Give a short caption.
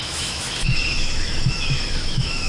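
Summer woodland ambience: a steady high insect drone with a few short bird chirps and scattered sharp snaps and crackles of rotten punk wood and leaf litter.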